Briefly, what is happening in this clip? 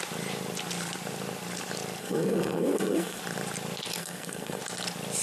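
A domestic cat growling low over a shared food bowl in three drawn-out, wavering stretches, guarding its food. Short crunches of dry cat food being eaten come between them.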